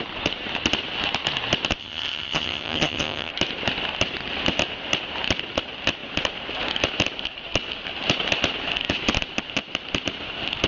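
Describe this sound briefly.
Fireworks display.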